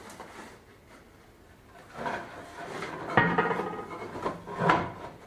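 Natural stone flags scraped and knocked as they are shifted and bedded on sand and gravel by hand. Quiet for about two seconds, then a few rough scrapes and clunks, the loudest about three seconds in with a short grating ring.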